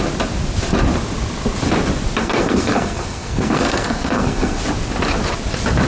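Irregular knocks, scrapes and rattles as a roll of PVC-coated welded wire mesh is handled on a corrugated metal roof.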